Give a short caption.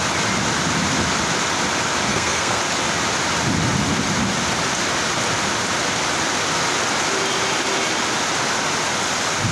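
Heavy monsoon rain falling steadily, with low rumbles of thunder swelling up a few times.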